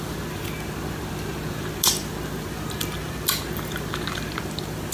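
Boiled crawfish being peeled and eaten by hand: quiet chewing, with three sharp clicks from the shells and mouth about two, three and a half and five seconds in, the first the loudest.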